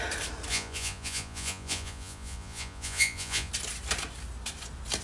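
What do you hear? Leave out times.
Tarot deck being shuffled by hand.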